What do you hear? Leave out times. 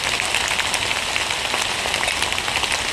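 Steady rain pattering.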